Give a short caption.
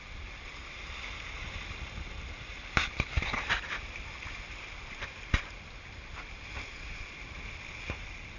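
A sailing yacht under sail in a building wind: water rushing along the hull and wind rumbling on the microphone.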